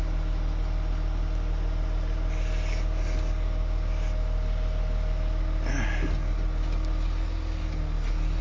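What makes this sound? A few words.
diesel engine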